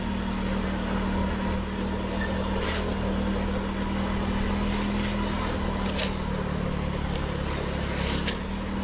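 Motor scooter engine running steadily at cruising speed, with road and wind noise, and a few faint ticks.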